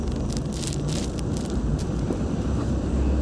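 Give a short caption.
Engine of a road vehicle running steadily as it drives along, its pitch drifting slightly up and down over road noise.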